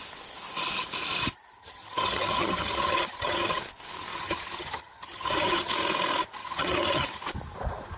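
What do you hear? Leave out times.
Wood lathe turning a segmented wooden vessel while a turning tool cuts it: a continuous rasping hiss of wood being shaved off, broken by brief gaps, with a faint steady whine underneath.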